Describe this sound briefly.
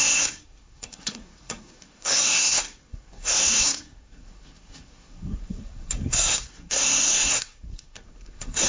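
Cordless power tool spinning a socket on a long extension in about twenty short bursts, each with a quick motor spin-up and wind-down, undoing the camshaft bearing-cap bolts on an EB three-cylinder cylinder head.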